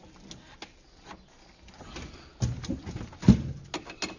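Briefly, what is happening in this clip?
Steel open-end wrenches clinking and clicking against each other and the brass flare nut on the copper refrigerant line of a split air-conditioner indoor unit, in scattered metallic taps.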